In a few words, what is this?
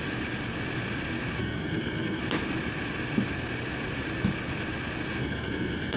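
laptop touchpad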